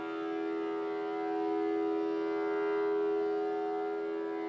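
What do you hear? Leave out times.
Federal Signal Thunderbolt 1000 rotating siren sounding a steady alert tone: a two-note chord of about 325 and 408 Hz from its 4/5-port chopper. As the horn turns at about 4 RPM.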